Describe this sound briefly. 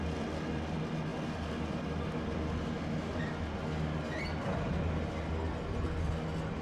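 Steady running noise of a passenger train at speed, heard from inside the carriage.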